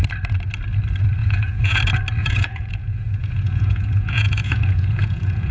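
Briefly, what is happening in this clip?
Wind buffeting the microphone of a handlebar-mounted camera on a moving bicycle, a steady low rumble, with tyre noise and scattered clicks and knocks from bumps in the path.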